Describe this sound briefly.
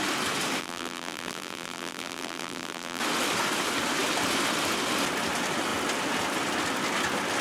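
Heavy rain pelting a glass patio table, a dense steady hiss of drops.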